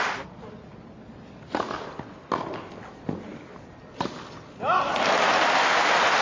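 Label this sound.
tennis ball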